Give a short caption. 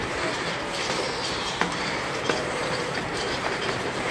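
Footsteps on a metal spiral staircase: irregular faint knocks of shoes on the steel treads over a steady background hiss.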